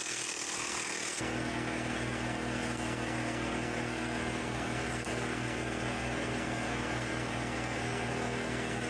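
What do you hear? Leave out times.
Woodmaxx MX-8800 wood chipper, PTO-driven by a John Deere 2032R 32 hp diesel tractor, running steadily and chipping evergreen branches in three loud bursts.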